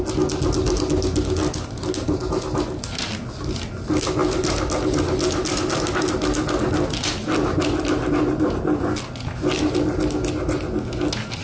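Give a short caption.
Rapid back-and-forth rubbing as a decor transfer is burnished onto a board, in runs of quick strokes broken by short pauses.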